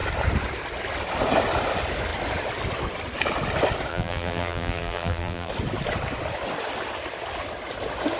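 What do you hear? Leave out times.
Small sea waves lapping and washing against shoreline rocks.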